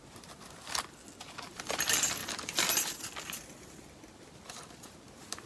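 Small craft decorations being handled and sorted: a soft click about a second in, then a short spell of rustling and light clinking, with a few faint ticks afterwards.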